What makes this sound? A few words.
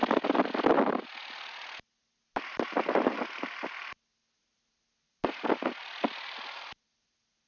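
radio static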